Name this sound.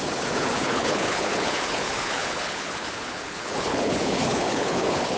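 wind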